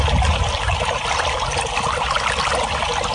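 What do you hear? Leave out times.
Shallow muddy water running and trickling steadily through a narrow channel, with a few short knocks or splashes here and there.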